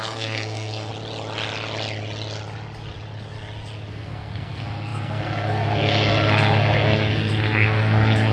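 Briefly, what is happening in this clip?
MXS aerobatic monoplane's piston engine and propeller in flight.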